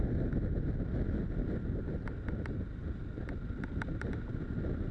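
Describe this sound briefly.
Wind rushing over the microphone of a camera on a motorcycle riding a gravel track, with the rumble of the ride underneath.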